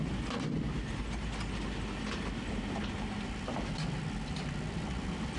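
Truck engine running, heard from inside the cab, as the truck rolls slowly over the metal plates of a pontoon bridge, with several sharp clunks as the tyres cross the deck joints.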